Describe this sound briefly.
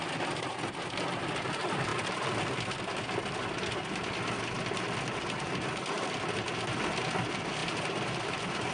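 Heavy wind-driven rain and hail pelting a vehicle, heard from inside the cab as a loud, steady rushing drumming.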